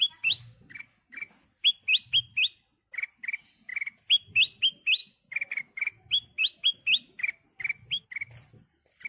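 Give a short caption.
Ruby-throated bulbul (kutilang emas) singing.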